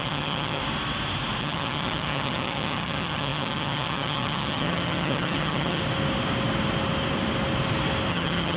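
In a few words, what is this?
factory machinery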